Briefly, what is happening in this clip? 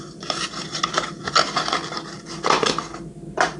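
Small kraft-cardboard ink boxes being handled and opened: cardboard rustling and scraping, flaps flexing, with scattered light clicks and taps.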